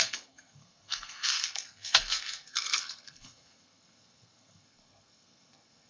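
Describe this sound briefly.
Upper Deck Goodwin Champions card packs being torn open and handled.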